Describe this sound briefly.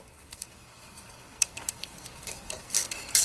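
Hand socket ratchet working an 8mm bolt loose.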